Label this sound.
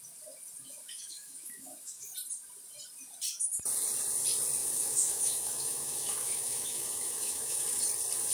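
water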